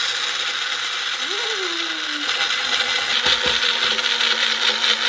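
Magic Bullet personal blender grinding dry puppy kibble into powder. It switches on abruptly as the cup is pressed down and runs steadily.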